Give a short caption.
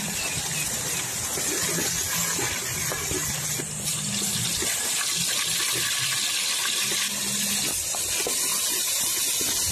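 Steady rush of a stream and small waterfall, mixed with onions and whole spices frying in a large aluminium pot and a metal skimmer scraping and stirring against the pot.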